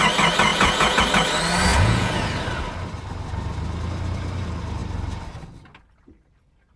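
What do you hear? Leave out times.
An engine starting and revving in five separate bursts, each beginning abruptly and separated by short silences; the two longest rise in pitch as it revs.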